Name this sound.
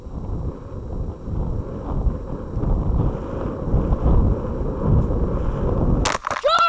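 wind noise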